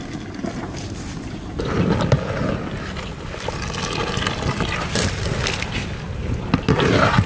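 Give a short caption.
Rice boiling in a large aluminium pot, stirred with a metal skimmer, with water sloshing and scattered sharp clinks of the utensil against the pot.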